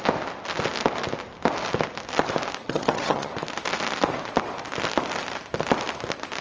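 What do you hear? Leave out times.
Black Panther 'Beach Bangers' 296-shot firework cake firing shot after shot, each launch and burst sounding as a sharp report.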